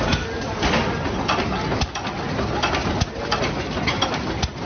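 Antique single-cylinder stationary gas engine running, its flywheel turning, with sharp clicks and knocks coming at irregular intervals over a steady mechanical clatter.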